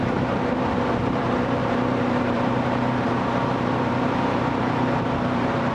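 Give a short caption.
Jet boat engine running steadily at speed, with a continuous rush of water and wind around the moving boat.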